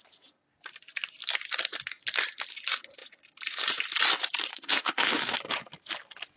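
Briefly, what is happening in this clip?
Foil baseball card pack wrappers being torn open and crinkled in irregular bursts, with a couple of short soft thumps.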